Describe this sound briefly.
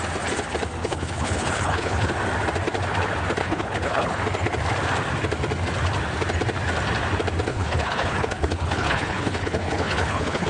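A 15-inch-gauge miniature steam locomotive and its train running at speed, with steady repeating exhaust beats and wheels clattering over the rail joints.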